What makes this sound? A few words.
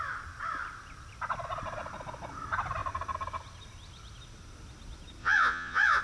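wild turkey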